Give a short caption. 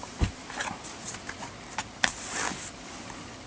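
A tarot deck handled on a blanket: faint scattered taps and rustles.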